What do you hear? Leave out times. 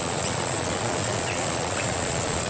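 Outdoor ambience in a date palm grove: a steady high-pitched whine under a constant hiss, with short bird chirps now and then.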